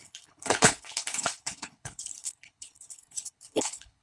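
Thin plastic packaging tray of a toy playset crackling and clicking as hands pry toy vehicles out of it, in a string of irregular crackles, loudest about a second in.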